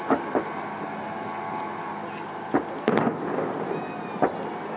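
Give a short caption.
Aerial firework shells launching and bursting: a series of about eight sharp bangs at irregular intervals over a steady background murmur.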